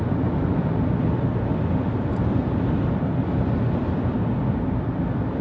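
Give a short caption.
A car driving at speed, heard from inside the cabin: a steady low rumble of road and engine noise that does not change.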